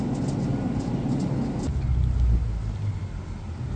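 Shop background with a steady low hum, then, after a cut about one and a half seconds in, the low rumble of a car and road traffic.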